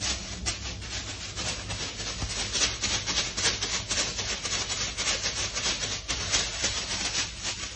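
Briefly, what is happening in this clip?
Thin plastic crinkling and rustling in a dense, continuous stream of crackles as a cat walks and kicks with a clear plastic bag stuck on its hind paw.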